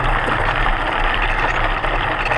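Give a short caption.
Mountain bike rolling downhill on a loose gravel trail, heard from a camera on the front fork: a steady crunch and rattle of the knobby front tyre over the stones, with small clicks and clatter from the bike over the bumps.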